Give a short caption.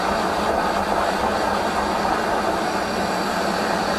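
Handheld gas torch burning with a steady hiss as its blue flame plays on a brass-cased padlock, melting the lock's body.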